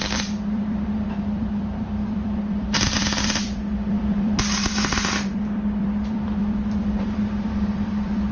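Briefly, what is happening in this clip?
MIG welder crackling on the steel frame rail.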